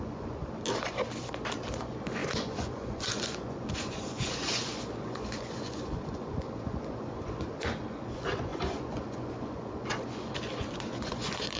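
Pokémon trading cards handled and a holo card slid into a plastic card sleeve: soft shuffling and rustling with a few sharp clicks and taps, the loudest about two and a half seconds in and another about eight seconds in.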